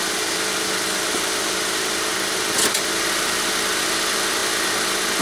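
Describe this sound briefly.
A 2017 Honda Civic LX's four-cylinder engine running at idle.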